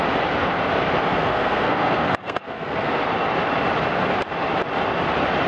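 Union Pacific 844, a 4-8-4 steam locomotive, running at speed, its exhaust merged into a steady rushing noise with wind rush, heard from a car pacing it. The sound drops out briefly about two and a half seconds in.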